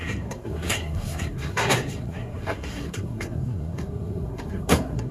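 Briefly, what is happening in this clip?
A handful of faint clicks and knocks from hands handling small hardware at a wall, over a steady low hum.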